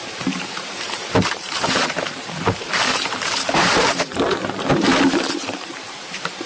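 Underground recording made at about 5 m depth: irregular rustling and crackling with several swelling surges, which the recordist takes for soil sliding down and water in a tunnel being dug.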